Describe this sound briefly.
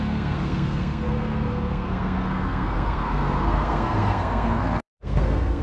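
Street traffic.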